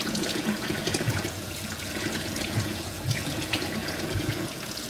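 Kitchen faucet running into a stainless steel sink, with splashing as water is scooped onto a face to rinse off a face mask. It starts abruptly as the tap is turned on.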